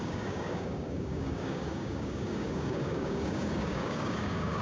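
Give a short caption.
Embraer 190 twin-turbofan jet engines during the landing roll and taxi.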